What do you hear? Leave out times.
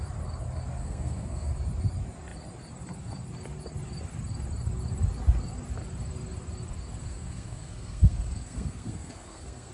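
Insects chirping steadily in an even, repeating pattern, over a low rumble. A few dull thumps stand out.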